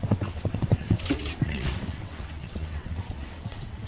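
Hoofbeats of a horse cantering on a sand arena: a run of quick, evenly spaced strikes, clearest in the first second and a half and then fainter as the horse moves away.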